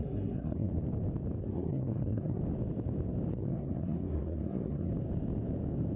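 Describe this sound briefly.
Mountain bike speeding downhill on pavement: loud rushing wind noise on the camera microphone over the hum of the tyres on the asphalt.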